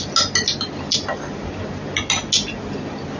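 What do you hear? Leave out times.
A metal spoon clinking and scraping against a ceramic bowl in short, irregular clicks.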